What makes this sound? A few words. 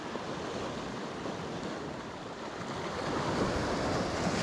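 ocean waves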